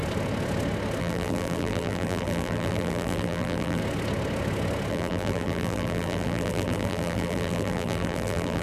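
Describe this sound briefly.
Caterpillar C13 ACERT diesel of a 2007 MCI D4500CL coach running steadily at idle.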